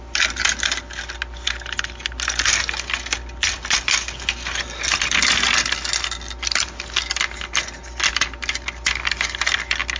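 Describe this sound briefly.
Hard plastic parts of a Transformers Titans Return Six Shot figure clicking and rubbing as it is handled and moved through its modes by hand: irregular clicks with a few stretches of scraping.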